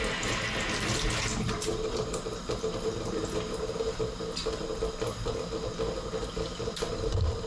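Kitchen tap water running for a couple of seconds, then a steady lower hum. Two knocks come near the end.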